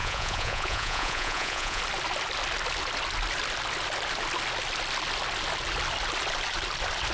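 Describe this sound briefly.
Moorland brook running over rocks: a steady rush of flowing water, with a few short low bumps here and there.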